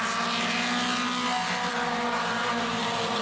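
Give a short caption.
Several mini stock race cars' four-cylinder engines running hard around an oval track, their pitch rising and falling as they lift for the turns and pass by.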